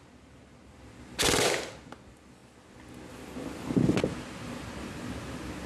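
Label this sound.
airsoft gun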